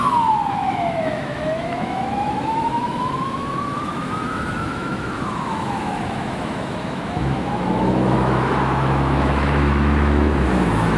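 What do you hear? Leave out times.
Fire truck siren wailing.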